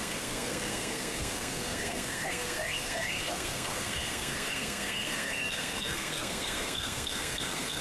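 Birds calling over a steady outdoor hiss: a quick run of rising chirps about one and a half seconds in, then a series of short, evenly repeated notes for several seconds.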